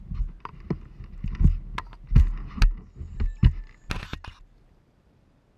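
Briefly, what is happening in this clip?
Handling noise on a body-worn action camera.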